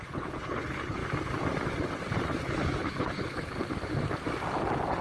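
Motorcycle engine running steadily as the bike rides along the road, heard from the bike itself, with road noise mixed in.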